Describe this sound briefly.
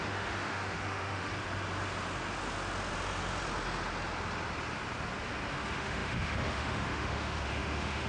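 Jet engines of a Boeing 777-300, Rolls-Royce Trent 800s, running at taxi thrust as the airliner taxis: a steady, even jet noise.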